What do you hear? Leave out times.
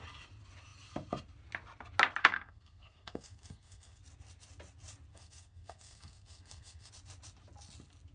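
Pencil and combination square worked over a birch plywood panel.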